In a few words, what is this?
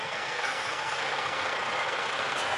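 truck engine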